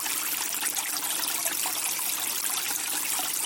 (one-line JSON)
{"title": "Rixensart, Belgique - Small stream", "date": "2019-01-20 13:00:00", "description": "Into the Rixensart forest, sound of a small stream during the noiseless winter.", "latitude": "50.72", "longitude": "4.55", "altitude": "90", "timezone": "Europe/Brussels"}